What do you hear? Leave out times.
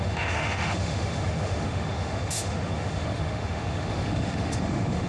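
EMD SD40-2 diesel locomotive rolling slowly past, its 16-cylinder two-stroke engine and wheels giving a steady low rumble.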